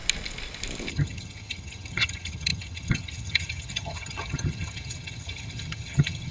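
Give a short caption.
Underwater water noise with scattered clicks and knocks.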